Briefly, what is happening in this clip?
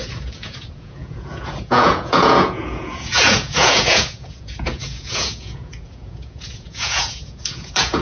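FrogTape painter's tape being rubbed down by hand onto a stretched canvas and pulled off its roll.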